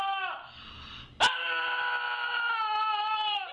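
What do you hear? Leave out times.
Small long-haired dog screaming.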